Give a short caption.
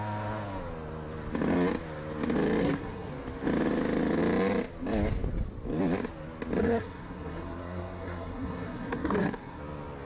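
Dirt bike engine revving up and down in repeated bursts of throttle between rolling off, as the bike laps an indoor motocross track.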